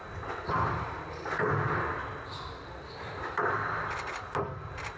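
Squash rally: the ball struck by rackets and hitting the court walls, five sharp, unevenly spaced hits that echo around a large hall.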